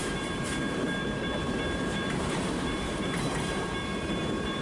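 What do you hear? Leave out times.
Freight train cars, autoracks and boxcars, rolling past a grade crossing at close range: a steady rumble of wheels on rail with a steady high-pitched wheel squeal running through it.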